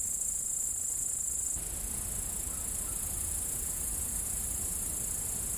Vilkijos apylinkių seniūnija, Litouwen - Cicadas
Cicadas in a apple tree orchard.
Lithuania, 23 August, ~20:00